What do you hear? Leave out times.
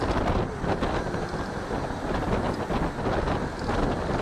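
Wind rushing over the camera microphone of a Honda Click 150i scooter riding in traffic, mixed with road and engine noise.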